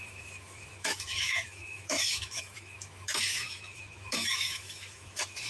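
About half a dozen sharp metallic clinks against a stainless steel kadhai, irregularly spaced, as utensils and spice are handled over the pan. Under them runs a faint steady whine and hum from the induction cooktop.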